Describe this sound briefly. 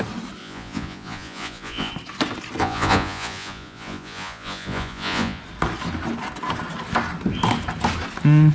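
Inner door trim panel of a VW Gol G3 being worked loose and pulled off the door: scattered clicks, light knocks and rustling of the trim and door parts being handled.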